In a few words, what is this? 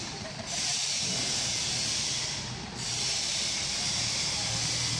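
forklift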